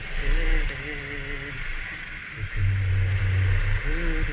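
Kymco Like 125 scooter's single-cylinder engine running on the move over a rough, jolting street, its pitch wavering up and down, under a steady hiss of wind and road noise. The low rumble swells about three seconds in.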